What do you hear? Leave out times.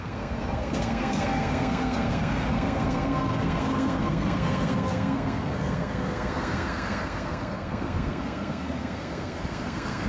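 A train approaching and running past close by.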